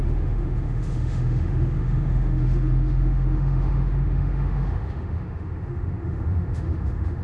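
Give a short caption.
Minibus cabin noise while driving: a steady engine drone with road and tyre noise.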